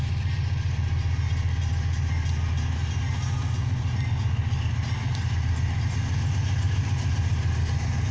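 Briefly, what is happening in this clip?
GE AC44i diesel-electric locomotive approaching with its engine running, a steady low rumble that grows louder as it nears.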